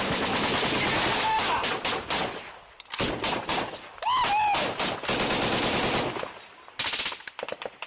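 Loud automatic gunfire: a continuous burst of rapid shots for nearly three seconds, a few separate shots, a second long stretch of rapid fire, then scattered single shots near the end.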